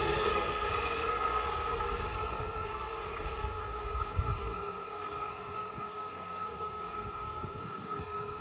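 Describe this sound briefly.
Amtrak passenger train passing and receding into the distance.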